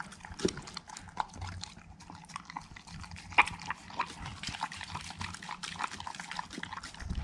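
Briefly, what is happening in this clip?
Border collie eating moist food from a bowl: steady wet chewing and slurping with many small, irregular clicks.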